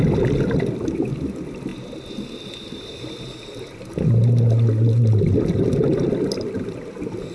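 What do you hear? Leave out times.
Scuba diver breathing through a regulator underwater.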